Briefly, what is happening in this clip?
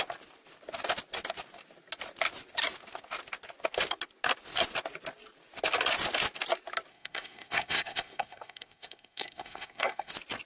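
Hand-work noises on a workbench: irregular clicks, taps and scuffs as PVA glue is squeezed from a bottle onto a chipboard base and a carpet square is slid down over a wooden post and pressed into place.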